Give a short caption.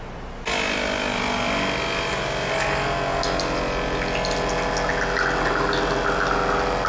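IMONS Mini capsule espresso maker brewing a shot: two short beeps as it is started.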